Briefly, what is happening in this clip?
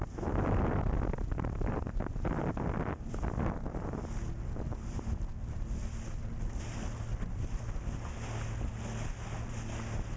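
Pontoon boat under way, its motor humming steadily while water splashes and hisses along the hull.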